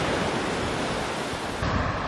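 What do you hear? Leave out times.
Sea surf washing up onto a sandy beach, with wind on the microphone.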